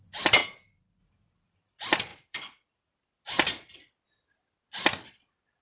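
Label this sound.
gunshot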